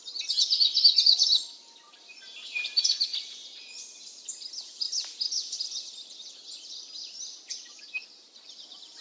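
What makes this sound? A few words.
stream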